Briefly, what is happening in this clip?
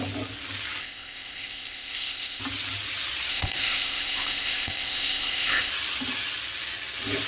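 A spatula stirring boiled elephant foot yam into wilted Malabar spinach in a pan.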